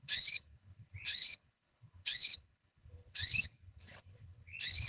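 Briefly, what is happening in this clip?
Olive-backed sunbird calling.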